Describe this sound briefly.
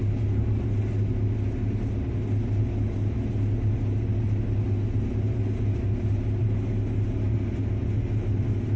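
Case IH 7230 combine running under load while harvesting soybeans, heard from inside the cab as a steady low drone.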